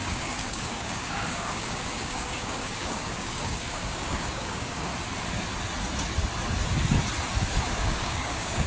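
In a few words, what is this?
rain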